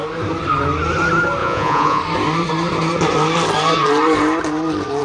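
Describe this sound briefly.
A car doing donuts. The engine is held high in the revs, rising and falling again and again, over the steady screech of spinning tyres.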